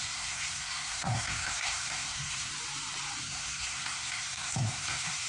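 Gram-flour-battered okra pakoras frying in hot oil in a kadai: a steady sizzle full of small crackles. A slotted spatula turns them and knocks against the pan a few times, about one, one and a half and four and a half seconds in.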